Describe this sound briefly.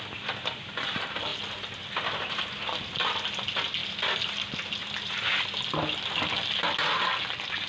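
Pork fat pieces deep-frying in hot oil in a wok: a steady sizzle, broken by scrapes and clicks as a fork and a wooden spatula stir them.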